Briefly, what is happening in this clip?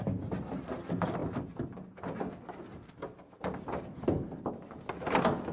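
Dust-cover panel being slid into place and laid down on the roof of a wooden sauna, making irregular scraping, knocks and thunks.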